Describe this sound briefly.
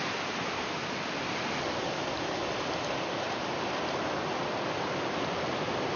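Steady rushing noise of wind and water, even throughout with no separate sounds standing out.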